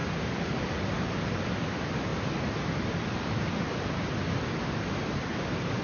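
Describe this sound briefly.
Small waterfall: water pouring steadily over a low weir and rocks, an even rushing that does not change.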